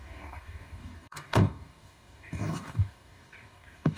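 A loud, sharp knock about one and a half seconds in, then a short scraping rustle and a second, lighter knock near three seconds.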